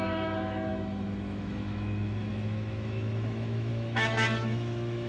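A multi-note train horn fades out about half a second in, leaving a diesel engine running with a steady low drone. About three and a half seconds in come two short, high toots.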